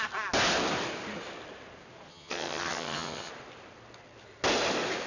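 Fireworks going off: a loud bang about every two seconds, each trailing off slowly, with quicker bangs in the last second or so.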